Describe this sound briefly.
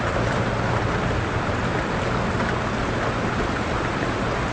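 Steady heavy rain falling.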